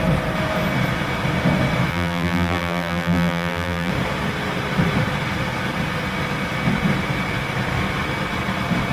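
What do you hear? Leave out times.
Cabin running sound of a JR Central 313 series electric train: a steady rumble of wheels on rail with loud air conditioning. A faint traction-motor whine falls in pitch as the train slows.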